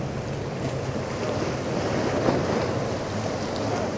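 Wind buffeting the microphone over choppy surf, with a boat's outboard engine running steadily underneath.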